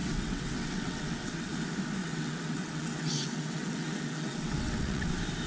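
Steady low rumbling background noise, with one faint short high chirp a little over halfway through.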